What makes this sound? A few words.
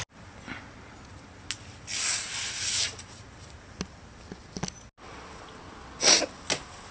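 stream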